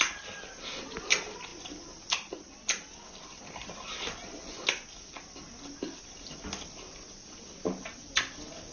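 Close-up mouth sounds of eating smoked pork and rice by hand: wet chewing with sharp lip smacks, irregular, about once a second, over a steady hiss.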